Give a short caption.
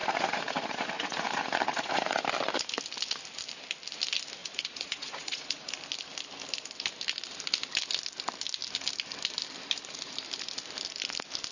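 Rain pattering on wet asphalt, with individual drops ticking.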